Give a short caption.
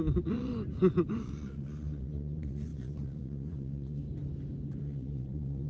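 Steady low rumble and drone of a car's interior while driving, with a constant hum.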